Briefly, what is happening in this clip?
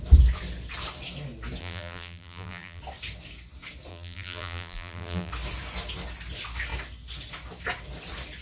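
Tap water running into a kitchen sink while hands wash and splash something under it, with an uneven, sloshing rush.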